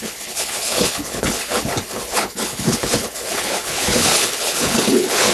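Cardboard box and plastic-wrapped packaging rustling and scraping as a 43-inch flat-screen TV is worked out of its tight-fitting box: a continuous run of scratchy rustles and small knocks, busiest in the second half.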